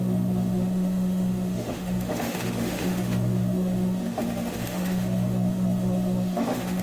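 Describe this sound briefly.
Industrial straight-stitch sewing machine sewing through denim at a side seam.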